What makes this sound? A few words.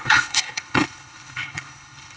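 fire alarm strobe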